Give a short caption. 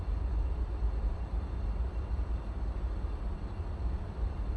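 Outdoor unit of a Vaillant aroTHERM plus 7 kW air-source heat pump running, heard up close as a steady, unbroken low hum with a few faint steady tones above it.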